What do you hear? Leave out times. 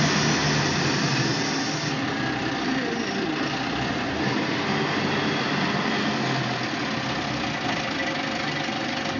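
Freshly serviced SYZG wheel loader's diesel engine running steadily under load as the machine digs, drives and raises its bucket, with a high hiss that comes and goes several times.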